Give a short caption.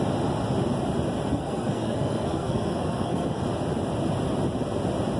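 Steady road and wind noise inside a vehicle's cabin at highway speed.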